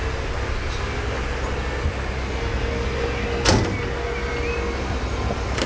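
Two sharp knocks on an excavator's upper bodywork as a man climbs across it, the louder one about halfway through, over a steady low machinery rumble.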